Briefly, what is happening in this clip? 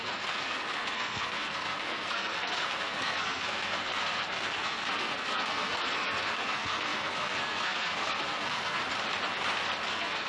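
Weaving shed full of power looms running together: a loud, steady, dense mechanical clatter.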